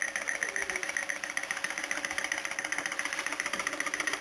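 Small homemade laminar-flow Stirling engine running on an alcohol burner flame, its piston, crank and flywheel making a fast, even ticking clatter that turns a small homemade generator.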